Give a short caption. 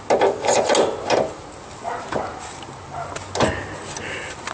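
Half-inch wrench clicking and knocking against the brake adjustment nut and caliper bracket of a John Deere LA105 lawn tractor as it is fitted and turned, in scattered light metal clicks.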